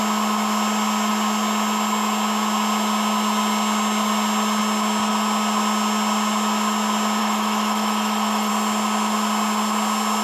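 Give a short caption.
Harbor Freight electric heat gun running steadily, standing nozzle-up on the bench: an even fan whir with a low hum. A few small knocks sound over it.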